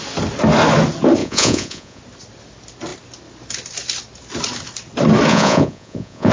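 Someone rummaging through nail-art supplies: small objects knocked and shuffled in short bursts about half a second in and again near the end, with a quiet gap between.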